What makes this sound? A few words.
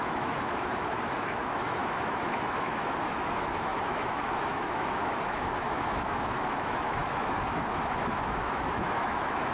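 insects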